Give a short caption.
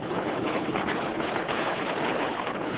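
Intamin wooden roller coaster train running at speed, heard on board: loud, steady wind rushing over the microphone, with the rumble and faint clatter of the train on its wooden track.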